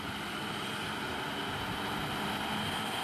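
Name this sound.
ambulance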